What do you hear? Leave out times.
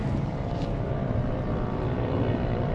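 Residential street ambience: a steady low rumble of engines and traffic.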